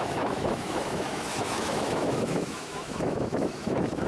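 Wind buffeting the microphone over small waves washing in around the waders' legs in shallow sea water.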